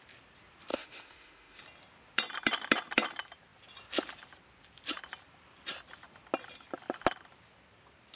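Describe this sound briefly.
A large knife chopping on a thick wooden chopping block: sharp, irregular knocks of the blade striking the wood.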